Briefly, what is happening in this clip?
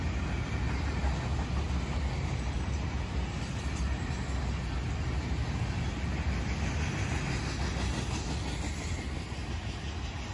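Freight cars of a BNSF manifest train (covered hoppers, boxcars and gondolas) rolling past: a steady, loud rumble of steel wheels on rail.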